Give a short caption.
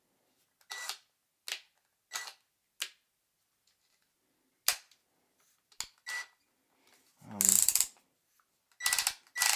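Sharp plastic clicks and snaps from a cordless drill being handled and fiddled with as someone tries to unlock it. There are about fifteen separate clicks at irregular intervals, a few of them longer rasping snaps.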